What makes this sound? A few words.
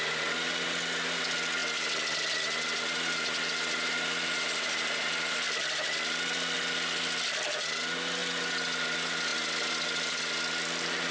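stump grinder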